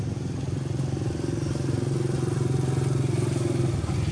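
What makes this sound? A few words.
engine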